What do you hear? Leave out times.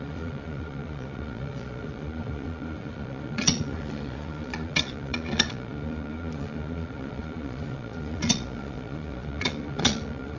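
Scattered metallic clicks and clinks of a spanner working the forcing screw of a blind bearing puller, some in quick pairs, as a tight needle bearing is slowly drawn out of the sprocket shaft. A steady hum runs underneath.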